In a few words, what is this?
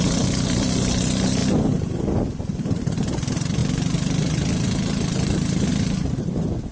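boat engine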